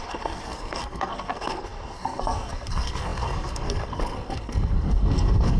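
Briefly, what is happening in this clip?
Mountain bike rolling down a dirt and rock trail, its chain and frame rattling with frequent clicks and knocks over the rough ground.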